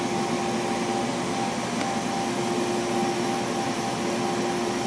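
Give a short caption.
Trotec laser cutter running while vector cutting acrylic.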